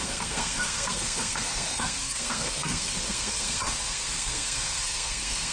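Steam hissing steadily from the parked steam roller, with faint voices of people in the background.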